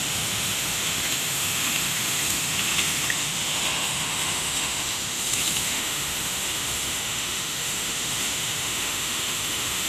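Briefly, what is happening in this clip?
A strong jet of watering water spraying onto soil and pineapple plants: a steady hiss and patter like heavy rain.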